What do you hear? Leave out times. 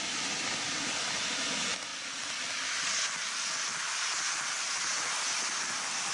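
N gauge model trains running on sectional track, wheels clicking rapidly and irregularly over the rail joints.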